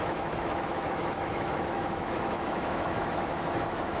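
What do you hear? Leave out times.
Walker diesel railmotor running steadily along the line, with its engine and the wheels on the rails heard from inside the driver's cab.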